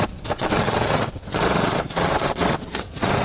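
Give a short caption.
Airless paint sprayer's gun hissing as it sprays primer onto drywall.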